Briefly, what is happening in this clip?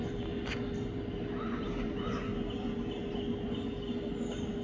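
Small birds chirping faintly and intermittently over a steady low hum.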